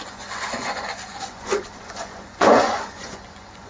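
Tissue paper and a cardboard box being handled as a wrapped object is drawn out: soft rustling, with one loud, sudden rustle about two and a half seconds in.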